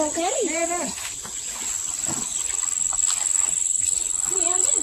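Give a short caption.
A steady high-pitched insect buzz runs throughout.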